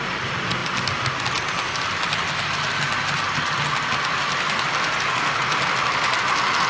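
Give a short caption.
HO-scale model goods train hauled by a model SAR 930 class diesel rolling past on the layout's track, its wheels clicking over rail joints.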